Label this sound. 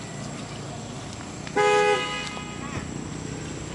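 vehicle horn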